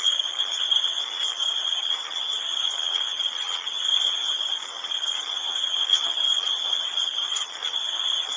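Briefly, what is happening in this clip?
Summer-night insect chorus: a steady, high cricket trill with a shriller insect buzz pulsing at an even pace above it, over a soft wash of gently moving water.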